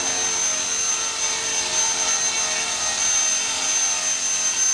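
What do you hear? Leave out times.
Blade 400 3D electric RC helicopter hovering low, its motor and rotors giving a steady high whine over the whir of the blades.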